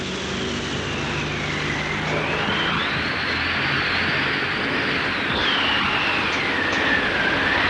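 Steady drone of aircraft engines, with a high whine over it that slowly rises and falls in pitch.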